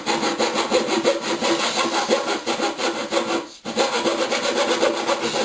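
Coping saw cutting the moulded profile of a wooden skirting board, quick short back-and-forth strokes with a brief stop about three and a half seconds in. The board's end is being coped to fit against the skirting already fixed in an internal corner.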